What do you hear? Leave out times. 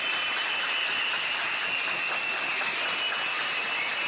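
A crowd applauding steadily in a large hall, with a high, slightly wavering whistle held over the clapping for most of the time.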